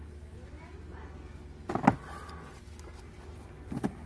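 Cardboard firework tubes knocking as they are taken off and handled on a store shelf: one sharp knock about two seconds in and a smaller one at the end, over a steady low hum.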